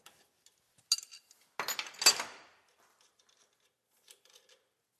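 Steel adjustable wrench clinking and clanking against hex nuts on a steel threaded rod held in a bench vise. There are a few light clicks, then a loud run of ringing metal clanks about two seconds in, and faint clicking near the end.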